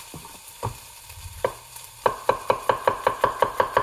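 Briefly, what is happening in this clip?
Tosa nakiri knife chopping a carrot on a wooden cutting board.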